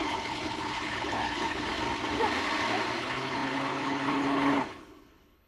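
Electric blender with a small mini-blender cup pressed onto its base, motor running steadily for almost five seconds as it blends mango, then switched off and spinning down near the end.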